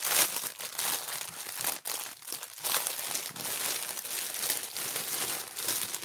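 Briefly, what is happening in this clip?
Thin clear plastic bag crinkling continuously as it is handled around a rolled diamond painting kit tube.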